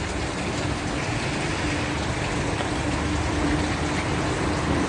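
Steady trickling of running water, with a faint steady hum beneath it.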